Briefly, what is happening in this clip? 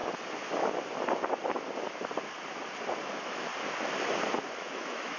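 Sea waves washing, with wind rushing over the microphone.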